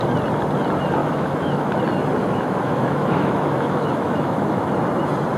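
Distant CrossCountry Voyager diesel multiple unit approaching, a steady low engine and rail rumble that holds level, with faint bird chirps over it.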